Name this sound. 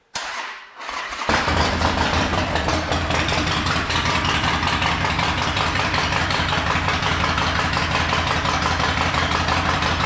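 motorcycle engine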